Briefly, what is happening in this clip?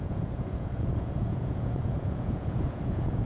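Steady low wind rumble buffeting the microphone of a camera moving along a street, mixed with road noise from the ride.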